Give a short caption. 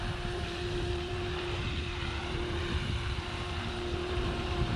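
Electric RC helicopter (OMPHobby M4 Max) running low over the ground as it comes in to land.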